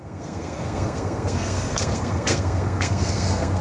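Steady outdoor background rumble that fades in at the start, with a few faint clicks about two to three seconds in.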